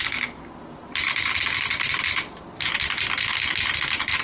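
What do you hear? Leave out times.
Geonworks Glare 65 mechanical keyboard with BSUN BCP switches, a carbon fibre plate and GMK Striker R2 keycaps, typed on fast.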